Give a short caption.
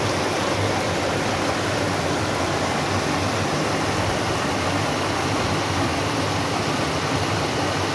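Small waterfall: water spilling over rock ledges into a shallow pool, a steady rushing noise.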